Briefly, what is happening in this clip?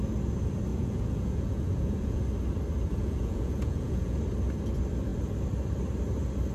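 Cessna 208B Caravan's single turboprop engine and propeller running at taxi power, heard from inside the cabin.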